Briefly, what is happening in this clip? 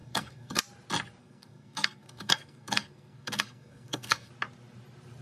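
Knife chopping vegetables on a cutting board.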